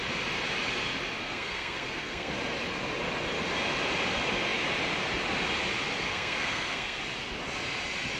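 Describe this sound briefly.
Steam locomotive 34027 'Taw Valley', a rebuilt Bulleid West Country class Pacific, venting steam in a steady loud hiss that swells and eases slowly, with no chuffing beat.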